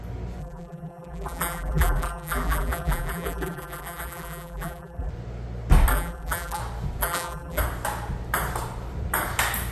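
Table tennis rally: the ball ticking back and forth off the paddles and the table top in quick runs of sharp clicks. A heavier thump comes about one and a half seconds in, and another, the loudest sound, about five and a half seconds in.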